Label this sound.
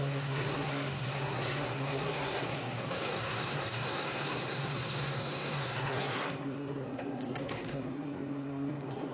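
gas torch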